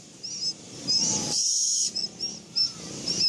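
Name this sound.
barn owl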